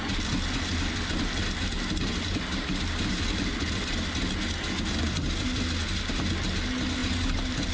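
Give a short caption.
Concrete boom pump truck's diesel engine running steadily under load while pumping concrete, a constant low drone.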